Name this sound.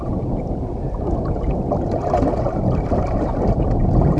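wind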